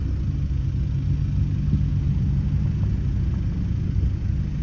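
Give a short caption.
Engine noise.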